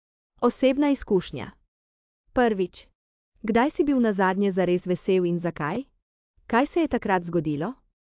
Speech > Solo speech
1. VESELJE - Osebna izkušnja
women, speech, questions, emotions, cards, happiness. The sounds were created using the WooTechy VoxDo app, where we converted the text with questions into an audio recording.